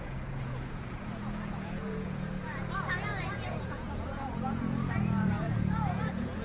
Walking through the small alleys, The crowd, A wide variety of clothing stores and eateries, Binaural recordings, Sony PCM D50 + Soundman OKM II